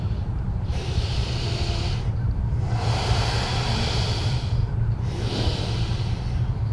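A person taking slow, deep breaths in and out to calm down, about four long breathy swells.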